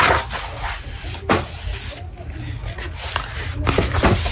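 Pages of a large paperback book being turned and rustled by hand, with a few short paper flicks, the sharpest at the start and about one and a half seconds in.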